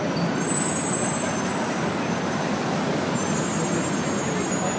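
Steady din of city street traffic, with buses, trucks and taxis idling and moving through an intersection.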